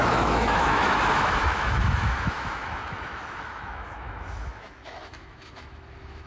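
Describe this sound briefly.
A Peugeot 508 plug-in hybrid driving past.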